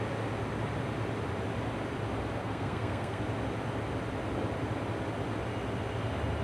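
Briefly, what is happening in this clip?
Steady urban background noise: a low hum under an even hiss, with no distinct knocks or clanks.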